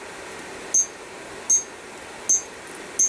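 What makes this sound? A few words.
hammer and punch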